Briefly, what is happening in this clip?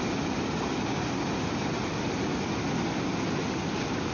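Whitewater rapids, the river rushing steadily through class 3–4 rapids over boulders.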